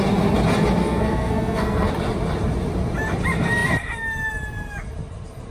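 A TECO Line electric streetcar running, a steady low drone with rail noise, cuts off sharply about three and a half seconds in. Around the same moment a rooster crows once, a single drawn-out call of about a second and a half.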